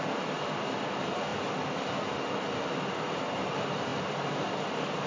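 Steady, unchanging hiss and rumble of background noise with a faint high whine running through it; no distinct eating or handling sounds stand out.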